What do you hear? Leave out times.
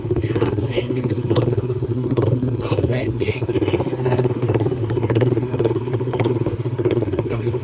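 ATV engines idling steadily, with brief voices breaking in a few times.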